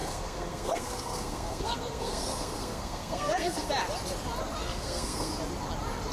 Roswell Rd, Marietta, GA, USA - East Cobb Park - Field
The edge of a park's playing field. There were some older children kicking around a soccer ball, and you can hear kids on the playground swing set to the left. A child can be heard playing the piano under the gazebo behind the recorder. It was a cool, sunny autumn day, and people were out walking and enjoying the weather.
Recorded with the unidirectional mics of the Tascam Dr-100mkiii.